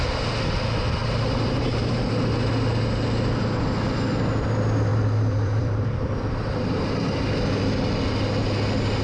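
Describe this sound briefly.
LLY Duramax 6.6 L V8 turbodiesel running under way, heard right at the exhaust tip with road and wind rush.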